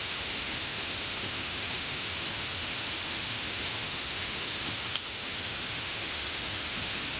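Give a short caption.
Steady rain falling, a continuous even hiss of drops with no break.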